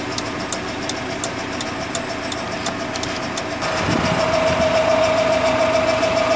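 2.9-litre inline-four, 8-valve petrol engine of a GAZ Gazelle light truck idling steadily, with a light regular ticking over it. The engine gets louder about three and a half seconds in.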